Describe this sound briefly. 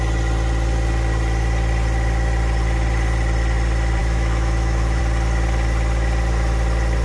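John Deere 1025R compact tractor's three-cylinder diesel engine running at a steady, even speed while the tractor is manoeuvred.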